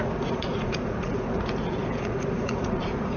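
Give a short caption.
Light metallic clicks and taps, about ten of them spaced irregularly, as small metal parts are handled by hand at the engine, over a steady background hum.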